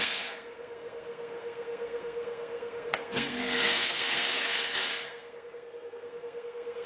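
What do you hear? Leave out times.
Two bursts of loud hissing from a fog machine firing.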